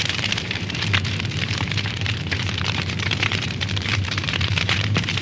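Fire burning steadily, a continuous rush of noise dotted with many small crackles.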